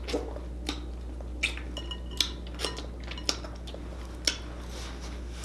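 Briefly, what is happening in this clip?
Wet lip smacks and sucking sounds as sauce is licked off the fingers.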